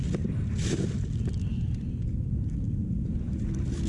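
Steady low rumble, with a plastic bag rustling briefly about a second in.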